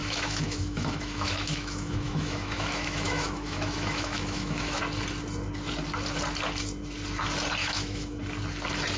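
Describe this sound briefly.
Hand squishing and kneading eggs into soft creamed margarine and sugar in a clay dish: irregular wet squelches.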